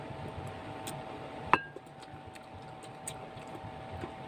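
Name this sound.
bowls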